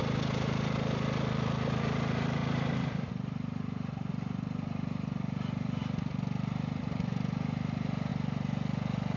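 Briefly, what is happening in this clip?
Craftsman riding lawn tractor's engine running steadily while it pushes a front plow blade.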